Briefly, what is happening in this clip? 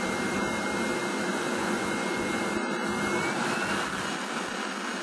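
NT-70 model jet turbine engine running: a loud, steady rush of jet noise with a thin high whine that holds level.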